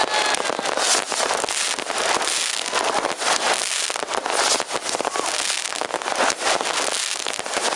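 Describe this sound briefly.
Many fireworks going off at once: a dense, unbroken crackle of bangs and pops.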